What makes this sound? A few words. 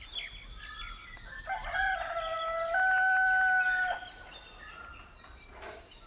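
rooster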